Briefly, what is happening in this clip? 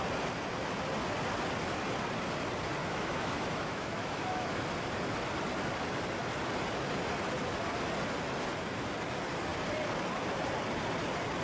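The Rhine Falls, a large waterfall on the Rhine at Schaffhausen.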